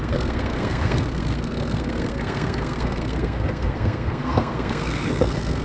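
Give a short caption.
Boat engine running steadily at a low rumble, with wind buffeting the microphone and water noise around the hull.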